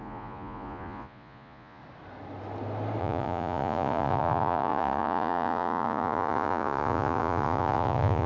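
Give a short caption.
Audi S4 Avant's 3.0-litre V6 engine accelerating in a series of short runs, its pitch rising in sweeps, with sudden cuts between them.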